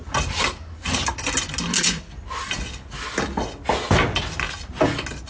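Cornered cat hissing and spitting in a rapid series of sharp, noisy bursts, with a low growl near the end.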